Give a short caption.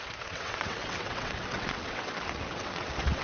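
Steady hiss of heavy rain with scattered drop ticks, over the rush of a flooded river.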